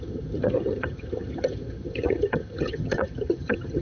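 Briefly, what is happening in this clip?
Muffled underwater sound picked up by a camera on a shallow coral reef: a low, steady watery rush with many scattered sharp clicks and crackles.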